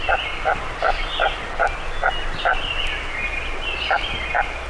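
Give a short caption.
Common loons calling on a lake at night.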